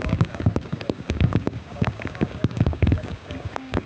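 Heavy rain: a steady wash of rainfall with many sharp, irregular drop impacts close by.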